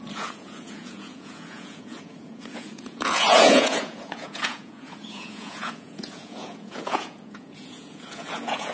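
Old painted canvas being handled and torn by hand: scraping and rustling, with a loud ripping tear about three seconds in lasting under a second, and a second, shorter rip near the end.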